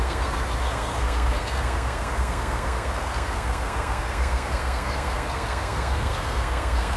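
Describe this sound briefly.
Diesel shunting locomotive running light, its engine a steady low hum that fades gradually as it draws away.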